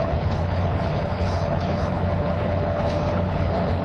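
Cabin noise of a LiAZ-5292.65-03 bus cruising at highway speed: a steady low drone from the drivetrain and an even rush of tyre and road noise, with a steady whine running through it.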